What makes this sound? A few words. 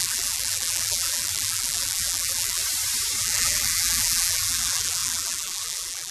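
thickness planer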